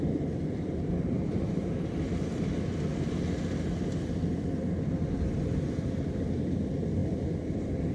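Kubota DC-105X rice combine harvester running steadily while cutting standing rice, its diesel engine and machinery making an even low drone.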